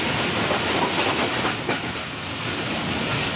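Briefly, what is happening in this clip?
Passenger train coach running at speed, heard from its open doorway: a steady, loud noise of wheels on the track.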